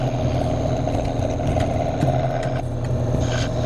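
1980 Powermatic Model 95 scroll saw running steadily, its blade cutting through a wooden board along a curved line.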